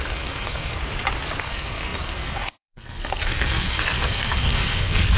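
Steady rain-like hiss with scattered faint ticks. The sound cuts out completely for a moment about two and a half seconds in, and a low rumble swells near the end.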